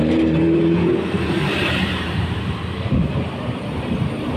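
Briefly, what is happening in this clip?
Street traffic: a motor vehicle's engine accelerating past.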